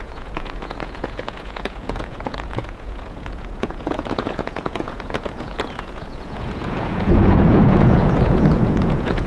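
Rain pattering, with many separate drops striking close by. A roll of thunder swells about seven and a half seconds in, becomes the loudest sound, and then rumbles away.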